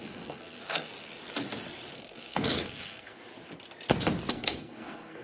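BMX bike riding on concrete ramps: tyres rolling, with a few scattered knocks, then a quick cluster of loud sharp knocks and clatters about four seconds in as the airborne bike lands.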